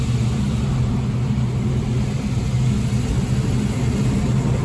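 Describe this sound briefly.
Tunnel car wash air dryer blowers running, a loud steady rush of air with a hum in it, heard from inside the car.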